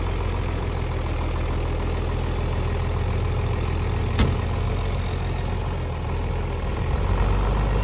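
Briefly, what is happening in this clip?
1974 John Deere 4430's turbocharged six-cylinder diesel engine idling steadily with a low drone.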